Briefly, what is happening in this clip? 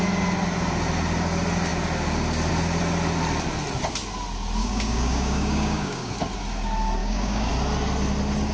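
Bulldozer's diesel engine working under load.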